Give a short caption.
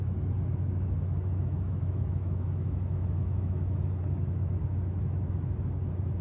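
Steady cabin drone inside an Embraer E190 airliner: a low engine hum under an even rush of air.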